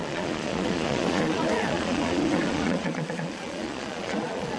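A group of people talking over one another, with no single voice standing out, over a steady background noise.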